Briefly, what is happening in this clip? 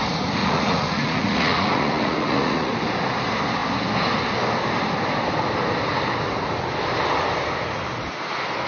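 Airbus A320 jet engines running loud as the airliner rolls out along the runway just after touchdown.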